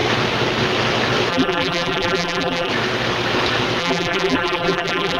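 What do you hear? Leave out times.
Steady, even hiss of background noise with a faint low hum underneath; no sudden sounds.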